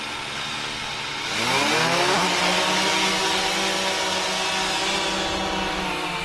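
DJI Mavic 2 quadcopter drone's propellers spinning up: a steady motor whine for about two seconds, then rising in pitch as it lifts off and holds a low hover over the ground with a steady high-pitched buzz.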